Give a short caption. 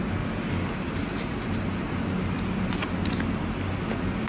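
A stack of cardboard trading cards being gathered and moved across a tabletop.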